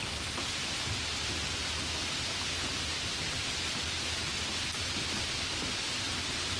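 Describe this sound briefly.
Steady rain falling, an even hiss with a few sharper drop ticks now and then.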